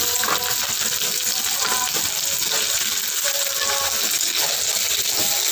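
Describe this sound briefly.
Sliced bitter melon (ampalaya) and onion sizzling as they fry in oil in a small wok: a steady hiss, with a few sharp clicks as the pieces are stirred with chopsticks.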